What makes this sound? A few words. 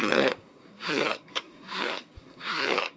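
chewing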